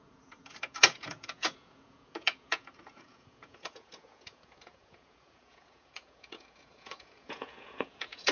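Mechanical clicks and clunks of a portable record player being set going, its 45 rpm platter starting up and its tonearm moved over the record, with a cluster of sharp clicks near the start and another about seven and a half seconds in. A faint steady hiss comes in near the end.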